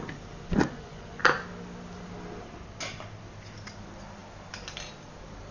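Metal spoon clinking and tapping against kitchen utensils, a handful of separate light clinks with a quick run of them about four and a half seconds in.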